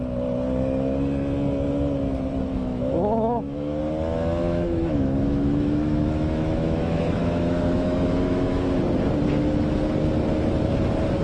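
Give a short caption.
Single-cylinder KTM Duke 200 motorcycle engine running under throttle, its pitch mostly level.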